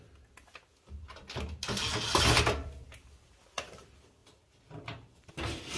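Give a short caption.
A DeWalt cordless driver runs in short bursts, backing screws out of a sheet-metal furnace access panel, and the panel clatters as it is handled and pulled off.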